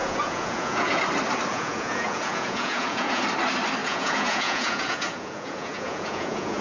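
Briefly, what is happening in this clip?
Heavy tractor-trailer trucks passing close by in a turn: diesel engines running, with the rattle and clatter of container trailers and empty skeletal chassis rolling past.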